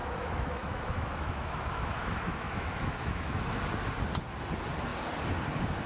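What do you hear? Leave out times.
Jet engines of a Boeing 737-800 running at taxi power as it turns onto the runway, a steady low rumble.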